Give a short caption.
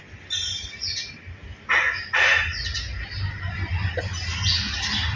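Small birds chirping faintly and intermittently.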